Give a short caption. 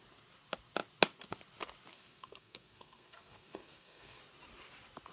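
Handling noise: scattered clicks, knocks and rubbing as things are picked up and moved about.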